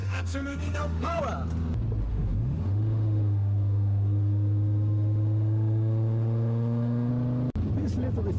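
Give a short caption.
The Innocenti Coupé's 1098 cc four-cylinder engine, heard from inside the cabin as the car is driven.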